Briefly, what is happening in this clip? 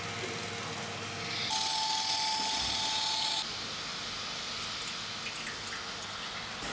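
Workshop machinery and tool noise in a string of short cut-together clips.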